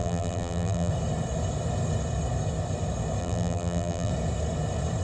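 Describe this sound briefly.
Blower-fed natural gas burner firing on a test stand: a loud, steady roar of flame and combustion air.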